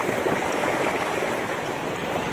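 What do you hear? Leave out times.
Shallow river flowing over stones, a steady rush of moving water picked up right at the water's surface.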